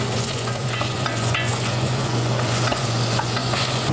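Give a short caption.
Ginger and garlic sizzling and being stirred in hot oil in a pot.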